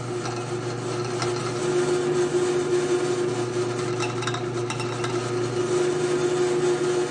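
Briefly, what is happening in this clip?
Bench drill press running, its bit drilling through a broken-off bolt in a thermostat housing.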